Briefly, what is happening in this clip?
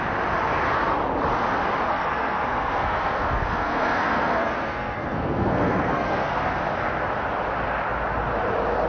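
Motorway traffic passing: a continuous wash of tyre noise and lorry and car engines, swelling and easing as individual heavy trucks go by.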